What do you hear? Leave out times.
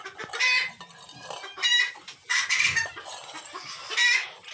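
Hen clucking.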